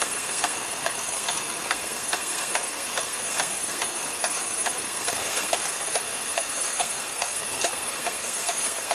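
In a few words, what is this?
ticking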